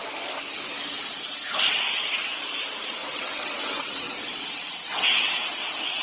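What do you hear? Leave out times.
Carpet-cleaning extraction wand hissing steadily as it sprays and sucks water through the carpet.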